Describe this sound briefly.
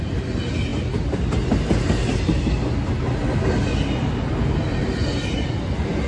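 Double-stack intermodal container well cars rolling past close by: a steady rumble of steel wheels on rail.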